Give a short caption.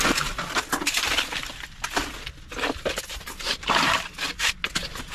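A pile of junk being moved about by hand: continual clattering, knocking and rustling of plastic bags, pipes, wire and containers, with a few sharper knocks.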